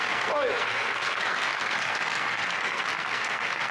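A theatre audience applauding steadily, an even crackle of many hands clapping, with one man's word spoken over it about half a second in.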